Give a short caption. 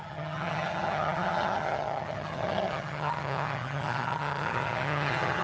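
Nissan Silvia S15 drift car sliding through the corners, its engine revving up and down several times over squealing tyres.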